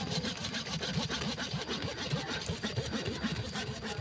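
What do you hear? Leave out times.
Small hand saw cutting through a branch of a Taiwan waru bonsai in quick back-and-forth strokes.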